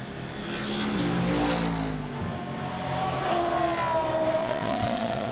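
Racing car engines at speed passing close by: the loudest pass peaks about one and a half seconds in, its pitch falling as it goes away, and further engines follow with pitch rising and falling as they are driven hard.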